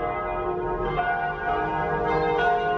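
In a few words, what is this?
church bell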